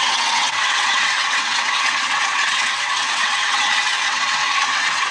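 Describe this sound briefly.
Battery-powered plastic escalator track toy running.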